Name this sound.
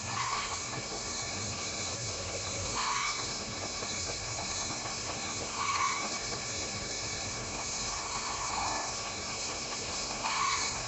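chicken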